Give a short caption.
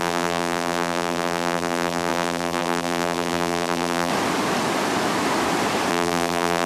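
Muddy floodwater rushing through a river in flood.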